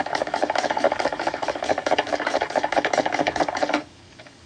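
Freshly poured Coca-Cola fizzing in the plastic reservoir of a toy drink fountain: a dense crackle of bursting bubbles that cuts off suddenly about three and a half seconds in.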